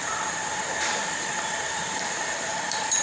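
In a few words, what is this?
spinnerbait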